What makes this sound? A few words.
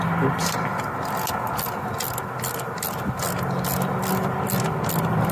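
ratchet wrench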